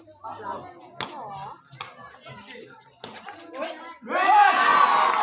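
A few sharp smacks of a sepak takraw ball being kicked during a rally, then about four and a half seconds in spectators burst into loud shouting and cheering.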